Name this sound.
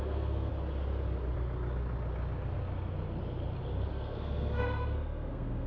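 vehicle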